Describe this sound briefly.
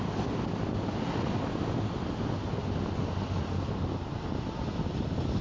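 A BMW K1300S inline-four motorcycle engine running under steady wind rush on the action camera's microphone, as the bike rides at road speed and slows.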